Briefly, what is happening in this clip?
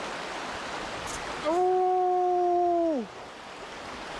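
Shallow stream rushing steadily over stones.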